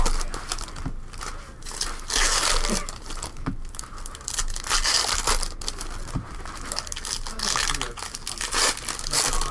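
Foil trading-card pack wrappers being torn open and crinkled by hand, in several separate bursts of tearing and rustling.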